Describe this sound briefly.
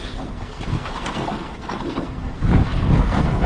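Wind buffeting the microphone over water lapping against a small aluminium boat in choppy water.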